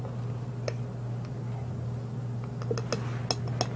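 Light clicks and clinks of a toothbrush and small dishes being handled on a table, sparse at first, then several sharp ringing clinks in the last second and a half, over a steady low hum.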